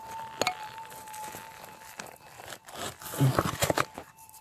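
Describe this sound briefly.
Rock and gravel scraping, crunching and clicking irregularly as a rock is prised out of a bedrock crevice by hand, mixed with camera handling knocks.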